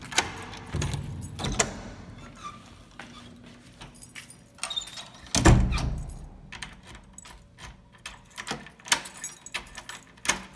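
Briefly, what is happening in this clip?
Keys jangling and clicking in a door lock.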